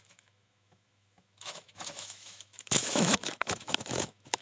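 Rustling, scraping handling noise from a phone camera being positioned and adjusted, loudest in the second half, with a few sharp clicks near the end.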